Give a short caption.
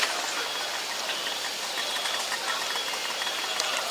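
Portable fire pump engine running steadily under a continuous noisy hiss.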